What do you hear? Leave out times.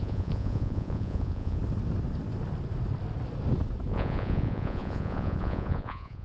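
Wind buffeting the microphone: a steady low rumble of rushing air.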